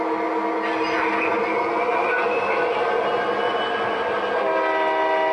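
Sound system of an MTH RailKing O-scale SD45 model diesel locomotive: the engine sound running, then a loud, steady horn blast that starts about two-thirds of the way in and holds.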